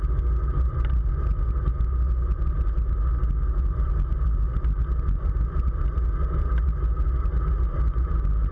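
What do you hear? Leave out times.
Steady wind rumble on the microphone of a camera riding on a road bicycle at race speed, mixed with road and tyre noise, and a faint steady tone above it.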